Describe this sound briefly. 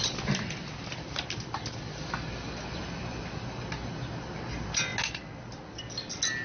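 Metal engine parts clinking and knocking as the cylinder of a two-stroke blower engine is unbolted and lifted off.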